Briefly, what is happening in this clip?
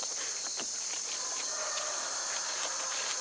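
Steady high-pitched insect chorus, with scattered light crackles of footsteps on dry leaves and twigs.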